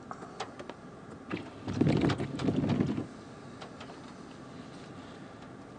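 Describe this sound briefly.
Steady low hum of a car with its engine running.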